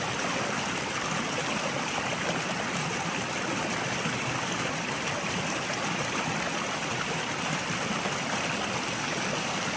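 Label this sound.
flowing water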